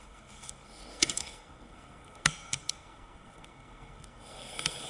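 Table eating sounds: a handful of sharp, spaced-out clicks of wooden chopsticks against a plate, with a short hiss near the end.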